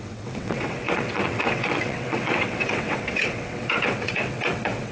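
Small sharp metallic clicks and taps, about three a second and irregular, of a screwdriver working the screws of an all-in-one PC's metal chassis and the small screws being handled. They start under a second in and stop near the end.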